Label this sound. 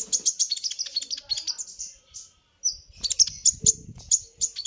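songbird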